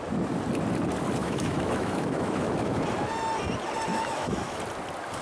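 Steady rush of river current around a drift boat, with wind on the microphone.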